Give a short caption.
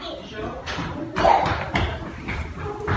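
Indistinct voices talking and carrying on, with a few short knocks or taps mixed in.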